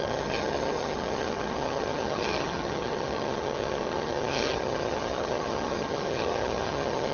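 Citizen L-20 Swiss-type CNC lathe running with a steady whirring hum, with four short, higher-pitched whirs about two seconds apart as its gang tool plate moves in X and Y.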